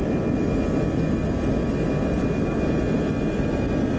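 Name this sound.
jet engine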